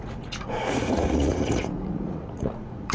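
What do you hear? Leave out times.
Close-miked slurping and chewing as a person eats noodle soup straight from a lifted bowl, with chopsticks clicking against the bowl.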